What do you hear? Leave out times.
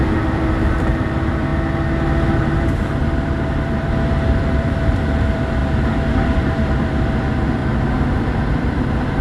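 Steady driving noise heard from inside a car's cabin at highway speed: a constant low engine and road hum with tyre noise from the wet, slushy road surface.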